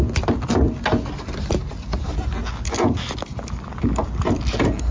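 Irregular clicks and knocks of a hand fumbling at the front edge of a Honda Odyssey's hood, feeling for the latch, mixed with close handling noise on the camera, over a low rumble.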